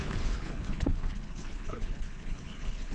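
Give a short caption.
Steady wind and road rumble on a moving action camera.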